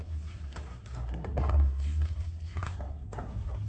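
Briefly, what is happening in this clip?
Pages of a large hardback photography book being turned by hand, several paper swishes and rustles.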